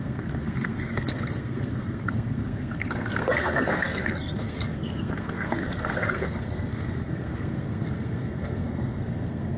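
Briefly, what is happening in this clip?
Kayak paddle strokes.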